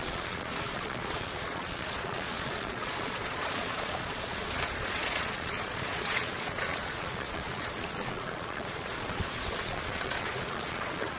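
Steady outdoor background hiss, with a few faint, short, high crackles in the middle.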